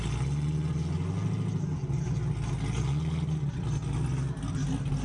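C6 Corvette's V8 running at low revs with a deep, steady exhaust note as the car creeps past, the pitch shifting slightly a couple of times.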